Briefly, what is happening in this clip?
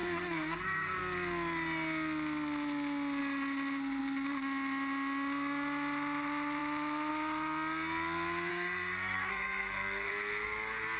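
Onboard sound of a racing sportbike's inline-four engine running hard at high revs on track, with wind rush.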